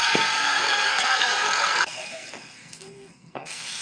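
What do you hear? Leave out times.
Power tool running on hardwood: a steady high motor whine with a hiss of cutting or abrasion.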